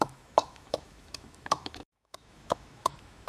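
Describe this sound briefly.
Wooden pestle pounding into a coconut-shell bowl, crushing salt and chilli.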